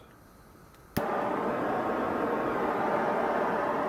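A handheld gas torch clicks alight about a second in, then its flame gives a steady hiss, used to burn in a lantern's new mantles.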